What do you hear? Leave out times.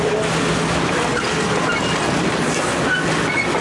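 Passenger train rolling past at close range, its coaches, caboose and trailing diesel switcher clattering over the rail joints in a steady loud rumble.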